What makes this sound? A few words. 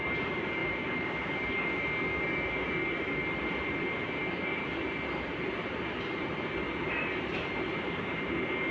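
machinery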